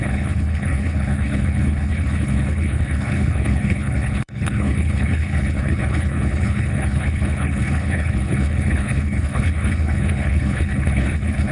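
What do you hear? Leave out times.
Aluminium motorboat running at speed, its 250 hp Evinrude outboard giving a loud, steady drone under hull and water noise.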